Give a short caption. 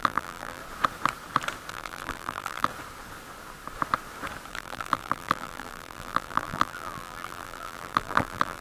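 Muffled road and rain noise heard through a camera's waterproof case on a moving bicycle: a steady hiss scattered with many sharp ticks and taps.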